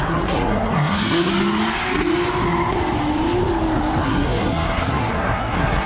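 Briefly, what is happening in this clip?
Onboard sound of a drift car.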